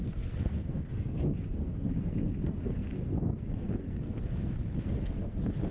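Wind buffeting an action camera's microphone while riding a mountain bike down a rough, rocky dirt trail, with the bike rattling and clattering over the bumps throughout.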